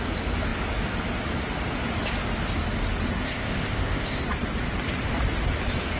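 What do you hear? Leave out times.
Scattered short, high chirps of small birds over a steady low rumble of wind on the microphone.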